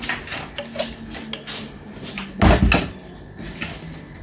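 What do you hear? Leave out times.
Scattered light clicks and knocks from handling.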